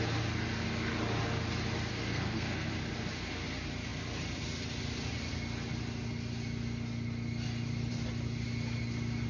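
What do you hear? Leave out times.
A steady mechanical hum from a running motor or fan.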